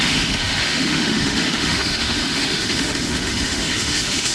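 Strong wind buffeting the microphone: a steady, loud rushing rumble.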